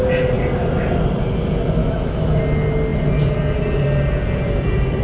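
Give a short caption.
MRT Blue Line electric train running on an elevated track, heard from inside the car: a steady low rumble with a motor whine that slowly falls in pitch as the train slows for the next station.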